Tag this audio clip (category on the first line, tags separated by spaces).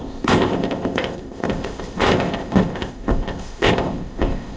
Sound effects > Human sounds and actions
Early-morning Occitanie Albi Tarn NT5 FR-AV2 France Single-mic-mono walking metal Saturday Wind-cover walk handheld 2025 Outdoor Early 81000 footsteps urbain hand-held Rode WS8 Tascam Mono morning City